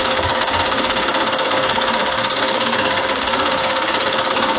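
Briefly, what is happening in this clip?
Cine film projector running steadily: an even mechanical hum with a constant tone and a wide hiss.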